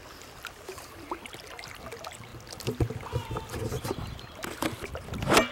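High, fast spring-runoff river water sloshing and splashing close at hand, with scattered small knocks and a louder burst of noise shortly before the end.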